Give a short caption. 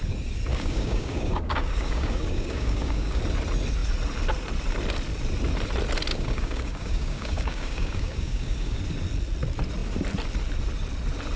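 Mountain bike descending fast on a loose gravel trail: a steady low rumble of wind on the microphone over the crunch of tyres on gravel, with a few sharp clicks and knocks from the bike.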